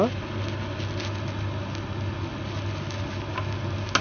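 Butter starting to melt in a hot non-stick pan: a faint sizzle with a few small crackles, over a steady low hum.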